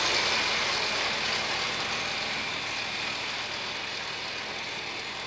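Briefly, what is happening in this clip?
New Holland 354 grinder mixer running, driven by a tractor's PTO shaft: a steady mechanical noise.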